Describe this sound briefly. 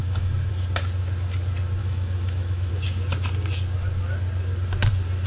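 Scattered short clicks and rustles from packaging being handled off-camera, over a steady low hum.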